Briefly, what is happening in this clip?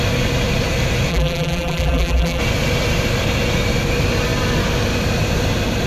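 Ford Ranger 2.2-litre diesel engine running steadily at an even speed, freshly rebuilt after a general overhaul.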